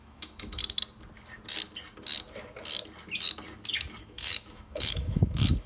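Ratchet wrench with a 5 mm hex bit clicking in quick, irregular runs as it backs out the threaded brake pad pin on a Harley-Davidson front caliper. A low rumble comes in about five seconds in.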